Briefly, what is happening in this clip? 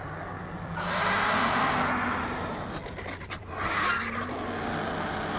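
Griffon and cinereous vultures squabbling over a carcass: repeated breathy hisses.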